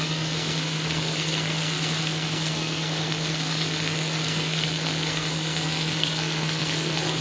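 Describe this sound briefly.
Brinjal slices in a malai-and-masala gravy sizzling steadily in a nonstick kadai over a high gas flame as the gravy comes to the boil. A steady low hum runs underneath.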